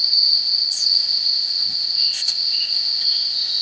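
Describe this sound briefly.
Continuous high-pitched insect trill, steady in pitch and level.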